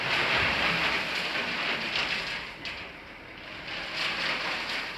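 A load of dark sand or soil sliding out of the raised bed of a Mitsubishi Canter HD dump truck, giving a loud rushing hiss. It is strongest in the first couple of seconds, swells again about four seconds in, and eases off near the end.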